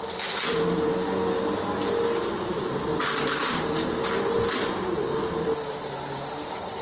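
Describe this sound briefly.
Bissell PowerForce Helix Turbo upright vacuum running steadily with a constant motor whine as it is pushed over a rug.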